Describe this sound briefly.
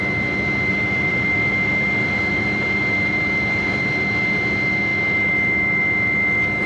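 Aircraft engine running steadily in flight, a constant rush of engine noise with a steady high whine over it.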